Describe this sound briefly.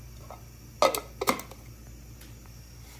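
A handful of short, sharp plastic knocks and clicks, about four, as the lid and bowl of an electric chopper are handled and fitted, over a low steady hum. The chopper's motor itself is not heard running.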